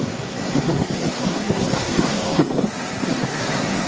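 Yamaha 250 outboard motor running at speed with a steady drone, mixed with the rush of the boat's wake and wind buffeting the microphone.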